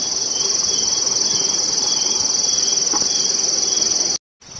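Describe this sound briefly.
Night insects trilling steadily and high-pitched.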